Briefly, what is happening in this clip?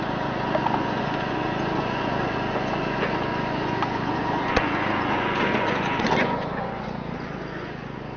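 A small engine runs steadily under a rough ride, with clattering knocks and scrapes now and then.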